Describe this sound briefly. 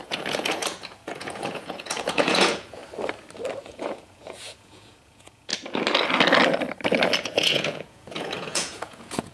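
Wooden toy trains pushed by hand along wooden toy track, the wheels rolling and clattering over the track with clicks and knocks, in several uneven runs with short pauses between them.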